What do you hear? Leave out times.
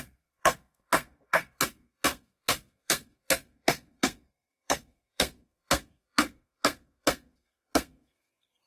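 Hammer blows driving nails through a wooden strip into a woven bamboo wall.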